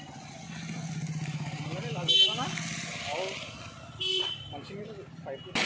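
Street sound: a motorcycle engine running close by, with two short horn toots about two seconds apart and voices in the background. Near the end a loud steady rush of water starts, from the burst drinking-water pipeline spilling onto the road.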